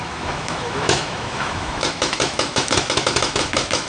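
Paintball markers firing: a few scattered shots, then from a little past the middle a rapid string of shots at about eight a second.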